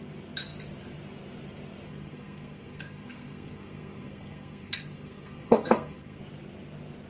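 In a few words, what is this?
glass bowl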